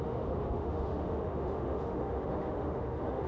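Steady low rumble of distant city traffic, even throughout with no distinct events.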